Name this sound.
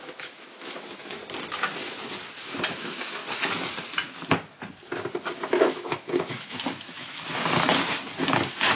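plastic bag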